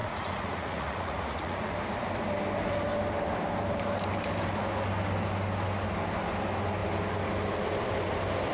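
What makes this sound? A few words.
motor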